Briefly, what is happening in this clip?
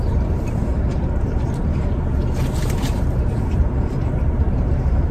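A man chewing a mouthful of cheeseburger, faint wet chewing clicks over the steady low hum of a car cabin.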